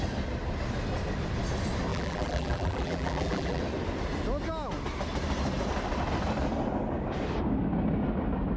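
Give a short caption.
Long freight train of covered hoppers and tank cars rolling past close by: a steady rumble and clatter of wheels on rail.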